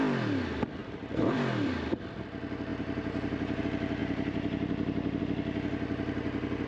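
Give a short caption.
2023 Yamaha MT-10's crossplane inline-four engine, revving in a series of quick blips whose pitch rises and falls, between stretches of steady running.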